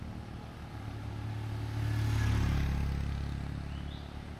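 A motor vehicle's engine running, swelling louder about two seconds in and then easing off.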